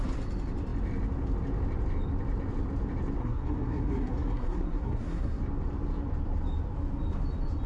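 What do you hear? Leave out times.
City bus under way: steady engine and road noise, with the engine note rising and falling as the bus changes speed.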